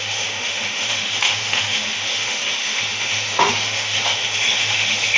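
Hot oil sizzling steadily in a steel wok over a gas flame, with nigella seeds frying in it, and a low steady hum underneath. A single knock comes about three seconds in.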